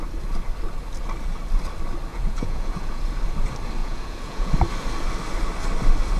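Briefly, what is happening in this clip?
River water rushing and splashing around an inflatable kayak running rapids at high water, with scattered low knocks and wind buffeting the camera microphone.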